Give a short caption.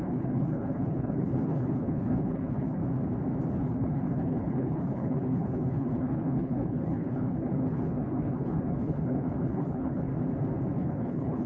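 Steady in-cabin drone of a Boeing 737 MAX 9 in flight: the CFM LEAP-1B engines and the rush of air past the fuselage make a loud, even, deep hum with no change.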